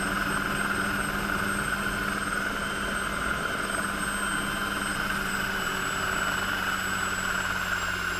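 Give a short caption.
Helicycle single-seat kit helicopter's Solar T62 turbine engine and rotor running on the ground: a steady high turbine whine over rotor noise, its pitch sinking slowly.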